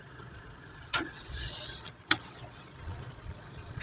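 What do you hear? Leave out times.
Cloth rubbing over the plastic engine cover and rubber intake hose of a car engine bay as tire dressing is wiped on.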